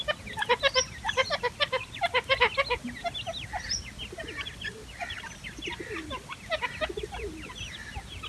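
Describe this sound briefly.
Francolin (teetar) calling.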